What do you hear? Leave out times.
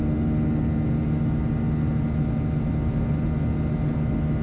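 Airliner engines heard from inside the passenger cabin during climb-out: a loud, steady drone with a deep, constant hum.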